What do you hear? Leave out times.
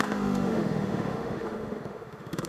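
Dafra Zig 100 scooter's single-cylinder engine running loud through a bare exhaust pipe, its muffler tip broken off.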